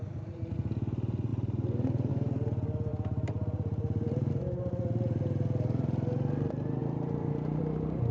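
Small motorcycle engine running steadily while riding, louder from about half a second in.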